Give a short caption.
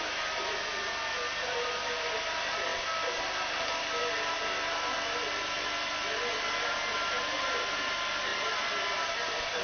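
Milling machine running.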